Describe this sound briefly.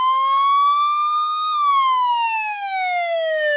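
Siren wailing.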